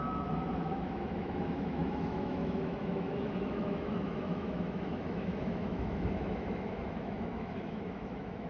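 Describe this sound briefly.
JR West 281 series electric limited express pulling away from an underground platform.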